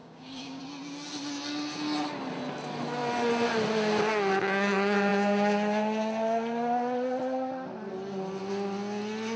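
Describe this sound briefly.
Ford Fiesta S2000 rally car's 2.0-litre four-cylinder engine revving hard on gravel, its pitch rising and falling with gear changes over several passes.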